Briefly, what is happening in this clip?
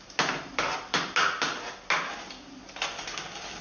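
Large metal spoon scraping and clinking against a dark metal baking tin as mashed potato is spread and pressed flat in it, in irregular clinks and short scrapes.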